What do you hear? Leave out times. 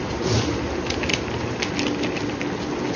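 Thin tomato and onion sambar base boiling in a nonstick frying pan: a steady bubbling with a few small pops.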